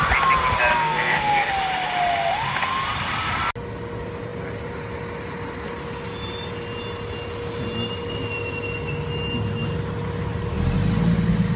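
A fire vehicle's wail siren sliding down in pitch and sweeping back up as the vehicle drives off, cut off about three seconds in. Then a fire engine's low engine rumble, with a steady hum, growing louder near the end as the engine starts to pull out.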